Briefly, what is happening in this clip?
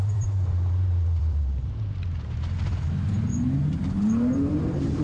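Nissan Silvia S14 drifting: the tyres squeal in one steady high screech while the engine revs rise and fall again and again under the throttle.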